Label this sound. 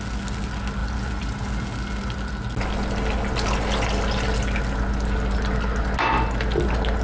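frying pan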